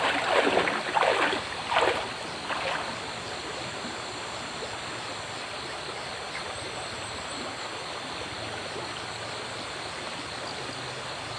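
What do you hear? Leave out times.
Small forest stream flowing steadily.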